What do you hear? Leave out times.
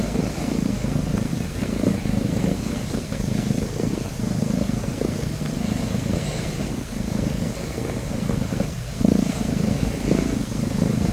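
Domestic cat purring steadily in a slow in-and-out pulse while kneading a plush bed.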